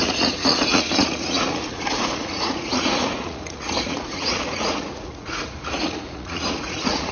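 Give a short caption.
Redcat Volcano EPX RC truck with a 3500KV brushless motor on 3S being driven hard over loose dirt and gravel: tyres scraping and spitting gravel as the truck speeds up and slows, in uneven loud surges.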